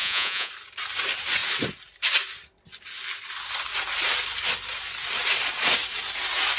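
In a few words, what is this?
tissue paper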